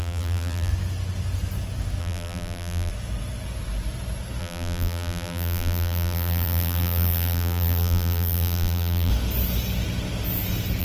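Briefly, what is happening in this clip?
A freight train of refrigerated boxcars rolling past: a steady low rumble of steel wheels on the rails.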